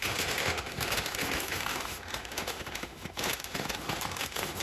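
Plastic bag of shredded cheese crinkling as it is handled and opened, a dense run of crackles that dies down near the end.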